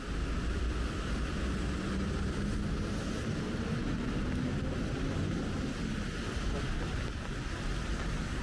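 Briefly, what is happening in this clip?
Busy city street in the rain: a steady rumble of traffic with an even hiss of rain and wet road.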